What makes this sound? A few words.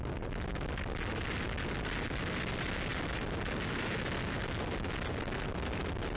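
wind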